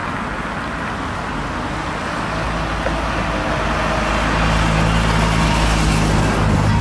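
A Volvo V70 estate car drives over the crossing and passes close by. Its tyre and engine noise builds to its loudest about five and a half seconds in, then falls away. Near the end the level crossing's warning bell starts ringing as the red lights begin to flash.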